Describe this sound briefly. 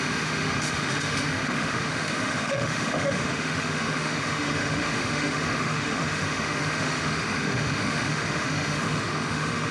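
Diesel engines of a JCB 3DX backhoe loader and a Mahindra tractor running steadily.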